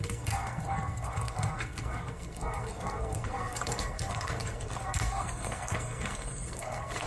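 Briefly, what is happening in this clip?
Plastic shrink wrap crinkling and tearing as it is picked open with a pen and peeled off an album box, with scattered light clicks and taps from handling.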